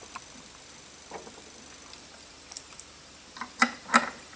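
Small metal screws and a hex screwdriver clicking against the metal top plate as the screws are set into it. There are a few faint ticks, then two sharp clicks close together near the end.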